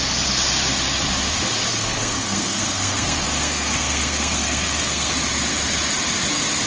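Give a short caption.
Waterfall: a steady rush of white water pouring down over rocks.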